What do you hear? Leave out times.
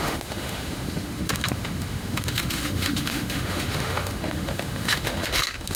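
Wood campfire crackling with scattered sharp pops over a low steady rumble.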